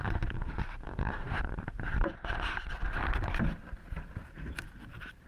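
Close-up handling noise on a GoPro as a hamster nudges and paws at it: irregular taps, clicks and scrapes against the camera housing, mixed with the rustle of wood-shaving bedding. The sharpest knock comes about two seconds in, and the noise dies down near the end.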